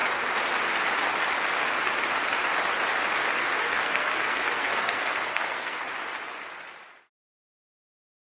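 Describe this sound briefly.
Audience applauding steadily after an orchestral performance.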